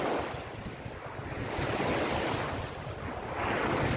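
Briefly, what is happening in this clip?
Small waves breaking and washing up a sandy beach.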